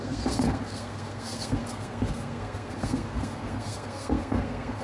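Whiteboard being wiped with a cloth, irregular short scrubbing strokes against the board, the loudest cluster about half a second in.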